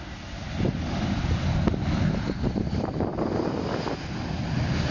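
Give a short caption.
Airbus A320-family jet airliner landing and rolling out on the runway.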